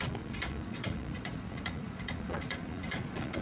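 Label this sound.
cotton bow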